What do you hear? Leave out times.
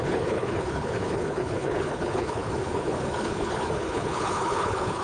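Steady rushing wind and road noise from riding a motorcycle at motorway speed.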